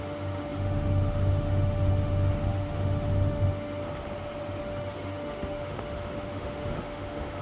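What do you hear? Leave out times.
A river cruise boat's engine running, heard on board.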